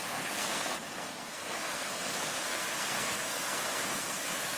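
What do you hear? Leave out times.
Fountain Geyser erupting: a steady rush of water and steam jetting up and splashing back down, swelling and easing in slow surges.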